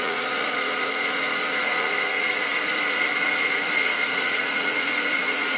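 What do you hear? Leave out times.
CNC long screwdriver-bit making machine running through a machining cycle on a long bit.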